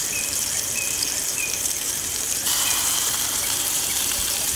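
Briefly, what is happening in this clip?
Steady outdoor background hiss that shifts abruptly in level several times.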